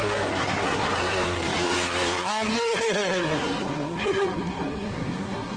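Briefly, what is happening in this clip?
Yamaha MT25's 250 cc parallel-twin engine under acceleration.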